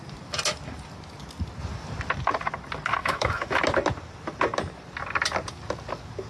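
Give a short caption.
Clicks, clacks and rattles of a hand tool and the plastic recoil starter housing being handled and fitted onto a lawn mower's overhead-valve engine, in several short clusters.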